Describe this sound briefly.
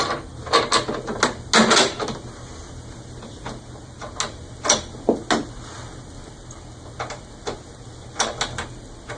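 Irregular clicks, knocks and rattles of plastic and metal parts being handled and fitted at the handle of a snow blower during hand assembly, coming in clusters with short pauses between.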